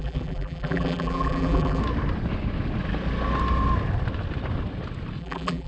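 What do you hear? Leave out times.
A 250cc motorbike's engine running at low speed as the bike rolls slowly over gravel and comes to a stop, with wind on the microphone.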